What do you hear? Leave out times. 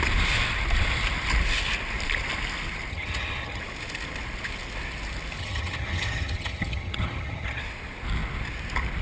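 Paddle strokes splashing and water rushing along the hull of an Epic V10 Sport surfski, with wind rumbling on the deck-mounted microphone.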